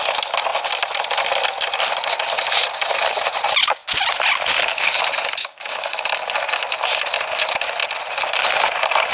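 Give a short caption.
Clothing rubbing and scraping against the phone's microphone as it is handled.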